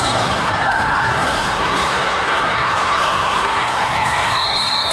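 A basketball bouncing on a hardwood gym court over the steady noise of a gym full of players and spectators.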